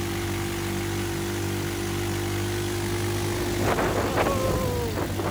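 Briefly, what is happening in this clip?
Off-road vehicle engine running at a steady speed, its drone holding one pitch.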